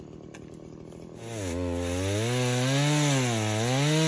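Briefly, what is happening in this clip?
Gas chainsaw bucking a downed tree: the engine revs up and down over and over as it is throttled into the cut.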